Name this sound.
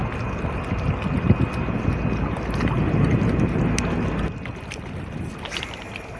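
wind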